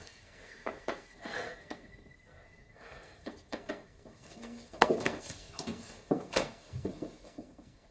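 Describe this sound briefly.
Breathing, clothes rustling and scattered knocks from two people embracing against a door.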